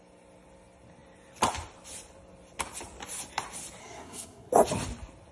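A dog giving a run of short, sharp barks, about five of them roughly a second apart, starting about one and a half seconds in.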